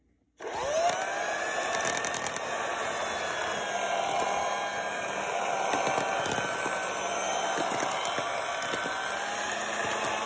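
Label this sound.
hand mixer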